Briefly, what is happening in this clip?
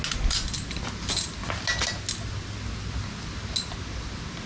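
Irregular metallic clicks and clinks of a hand ratchet and socket worked on the flywheel bolts of a Subaru EJ257 engine hanging from a hoist, a few of them ringing briefly.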